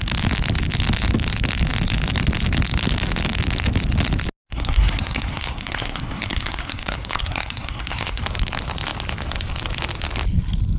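Small split-wood fire crackling and popping, a dense run of fast sharp snaps, with a brief dead cut about four and a half seconds in. Near the end the crackle thins out to a quieter sound.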